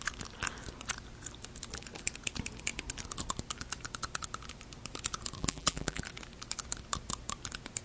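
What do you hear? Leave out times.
Fingernails tapping rapidly on front teeth right at an earbud microphone, a dense run of sharp clicks, with wet gum-chewing mouth sounds underneath.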